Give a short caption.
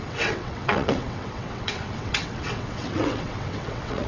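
About a dozen sharp clicks and light taps at uneven intervals as hands work the soft-top's front bow and fabric.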